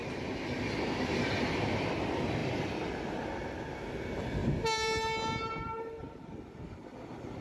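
Express train coaches rushing past at speed with clickety-clack wheel noise, which eases off as the last coach pulls away. About four and a half seconds in, a train horn sounds for about a second and a half, and the rail noise then fades.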